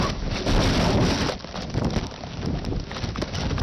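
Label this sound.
wind noise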